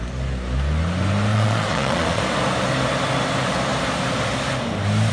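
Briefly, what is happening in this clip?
Off-road 4x4 SUV engine revving up as the vehicle drives closer through dense undergrowth.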